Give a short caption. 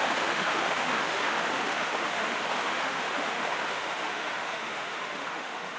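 Rushing whitewater of river rapids.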